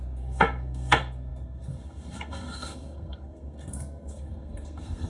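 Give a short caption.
Kitchen knife chopping garlic cloves on a bamboo cutting board.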